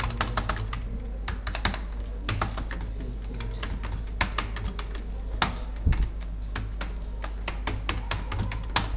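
Typing on a computer keyboard: short runs of key clicks with pauses between them and a few louder single key presses, over a steady low hum.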